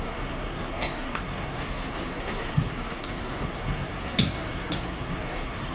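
Metal forks clinking and scraping against plates and a bowl while eating: irregular short clinks, the loudest about four seconds in.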